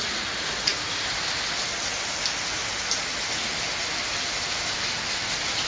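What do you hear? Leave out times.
Steady rain falling and pattering on a surface, with a few individual drops ticking now and then.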